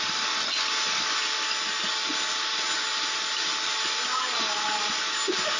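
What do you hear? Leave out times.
Electric hand mixer running steadily with a whine, its beaters whipping egg whites in a bowl toward soft peaks.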